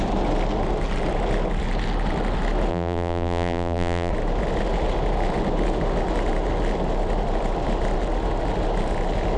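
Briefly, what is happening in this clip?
Steady, loud wind rush buffeting the microphone of a camera on a moving bicycle, a deep rumble with no letup.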